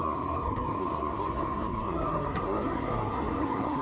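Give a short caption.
Kart engine running hard at lap speed, heard onboard.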